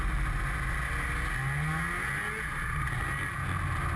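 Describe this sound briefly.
Snowmobile running at speed, its engine loud and steady, with the revs dipping and climbing again several times.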